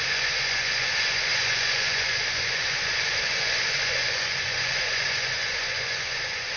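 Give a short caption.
Wind rushing over the microphone of a camera on a moving motorcycle, with the bike's engine faintly beneath.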